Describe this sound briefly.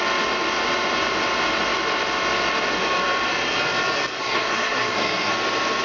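Mollart A175 CNC twin-spindle gun drill running under power: a steady machine hum carrying several steady whining tones.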